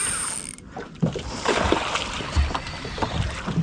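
Okuma fishing reel being wound in under the load of a hooked roosterfish, with irregular clicks and knocks, and water lapping against a small boat's hull. A steady hiss stops about half a second in.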